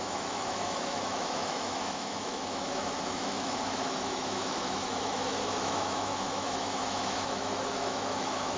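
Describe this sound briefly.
Steady, loud workshop machine noise: a continuous whir with a low hum underneath, unchanging throughout, around a running semi-automatic flat labeling machine.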